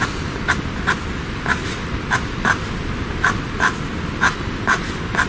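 A pastel pencil scratching on textured pastel paper in about a dozen short, quick strokes, roughly two a second, as fine fur hairs are flicked in.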